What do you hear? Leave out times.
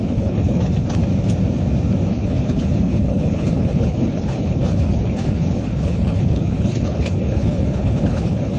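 Steady cabin noise of an Airbus A320-family jet airliner climbing through cloud: a constant low rumble of engines and rushing air that holds one level throughout.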